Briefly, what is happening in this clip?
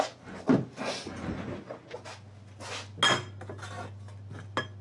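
A thin brass sheet and a brass tube set down and shifted on a wooden workbench give sharp metallic clinks and knocks.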